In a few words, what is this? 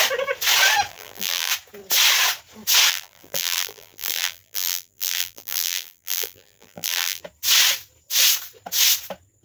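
broom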